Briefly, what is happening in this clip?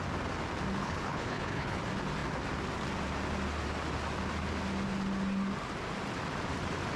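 Heavy rain pouring steadily. A low buzz keeps cutting in and out over it, the camera stabilizer fault that the rain caused.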